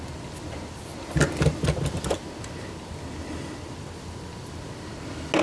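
Small hand tools being handled and set down on a workbench: a quick run of light taps and clicks about one and a half seconds in, then one sharp, louder clack near the end.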